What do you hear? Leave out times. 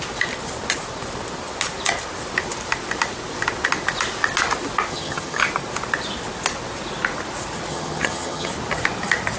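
Quick, irregular small taps and clicks of a wooden brush handle dabbing acrylic paint dots onto a canvas pad.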